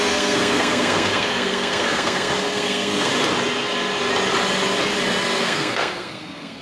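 Makita DVC560Z cordless upright vacuum running steadily over a hard floor, then switched off about five and a half seconds in; its motor winds down with a falling whine.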